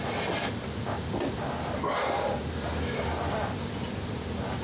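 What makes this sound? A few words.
breathing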